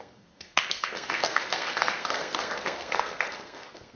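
Audience applauding: the clapping starts suddenly about a second in, stays loud, and fades away near the end.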